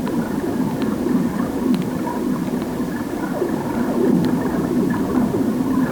Pušyno g., Utena, Lithuania - Heartbeat of Nature LAKE ICE
Heartbeat of Nature LAKE ICE